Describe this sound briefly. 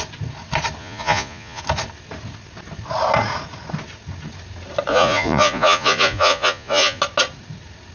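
A kitchen knife chopping walnuts on a wooden cutting board.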